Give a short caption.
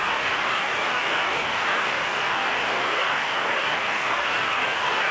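Steady hiss of background noise, with no other sound.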